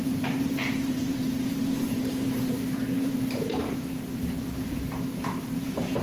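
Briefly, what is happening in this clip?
Light clicks and knocks of a glass honey jar, its lid and a plastic tub being handled on a kitchen worktop.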